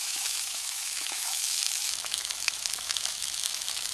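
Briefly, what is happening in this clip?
Sausages and eggs sizzling in a frying pan.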